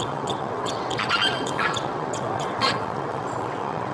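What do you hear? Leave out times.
A flock of Chilean flamingos calling: scattered groups of short honking calls.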